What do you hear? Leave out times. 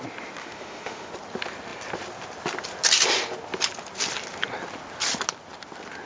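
Footsteps of a person walking over grass, stepping stones and gravel, irregular and uneven.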